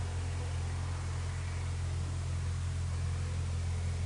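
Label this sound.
hum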